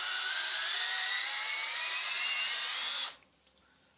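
DeWalt 12 V cordless drill running under load, boring into a birch log, its pitch slowly rising; the motor cuts off suddenly about three seconds in.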